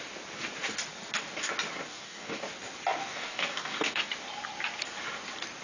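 Basenji gnawing and chewing, making irregular faint clicks and crunches a few times a second.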